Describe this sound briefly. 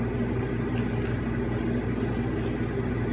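A steady low mechanical hum, like a running appliance or fan, with a few faint soft clicks.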